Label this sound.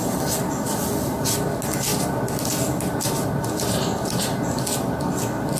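hairbrush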